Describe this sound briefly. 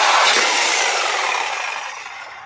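Power tools cutting off and grinding down the steel bump-stop mounting cup on the truck's frame.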